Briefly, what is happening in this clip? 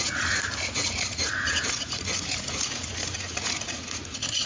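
Knives scraping the scales off snakehead murrel fish: a rapid, irregular run of short scraping clicks from several blades at once.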